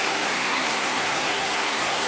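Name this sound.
bullet train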